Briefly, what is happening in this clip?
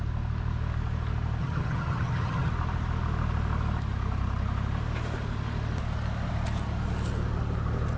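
Toyota LandCruiser 80 Series engine running steadily at low revs under load as the four-wheel drive crawls over a rock ledge, with a few sharp clicks scattered through.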